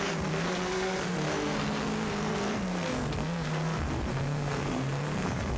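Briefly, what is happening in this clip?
Banger racing car's engine revving hard on board, its pitch rising and falling again and again as the throttle opens and closes around the track, over loud rushing noise.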